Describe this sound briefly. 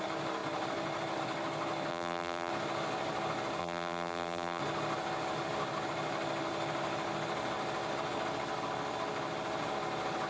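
Small Yamaha two-stroke outboard motor, run on 100:1 premix, idling steadily at an even pitch with no revving.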